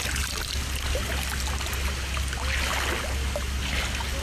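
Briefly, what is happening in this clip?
Water trickling and splashing down terraced thermal pools in uneven spurts, over a steady low hum.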